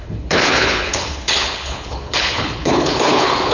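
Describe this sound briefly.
The metal clamp latches on the loading door of a CCC BK2000 tent washer being fastened one after another.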